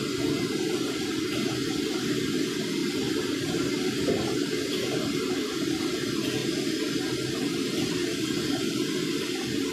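Potato strips deep-frying in hot oil in a steel wok: a steady bubbling sizzle.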